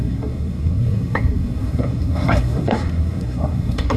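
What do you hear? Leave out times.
Floor jack being pumped, its saddle and hockey puck rising toward the car's jacking point.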